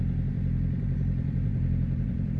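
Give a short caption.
An engine running at a steady idle, a low, even hum that does not change.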